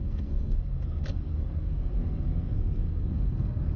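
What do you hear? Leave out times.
Car running on the road, heard from inside the cabin as a steady low engine and tyre rumble.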